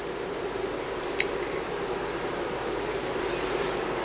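Steady low hum over background hiss, with a faint click about one and a half seconds in.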